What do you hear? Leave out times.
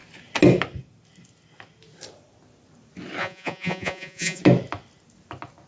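Spoon scooping margarine into a plastic bowl of flour: a few separate knocks.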